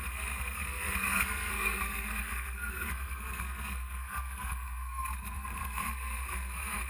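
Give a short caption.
Dirt-track hobby stock truck's engine running, heard from inside the cab over a heavy low rumble.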